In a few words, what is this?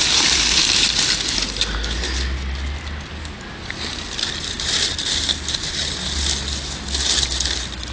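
dry leaves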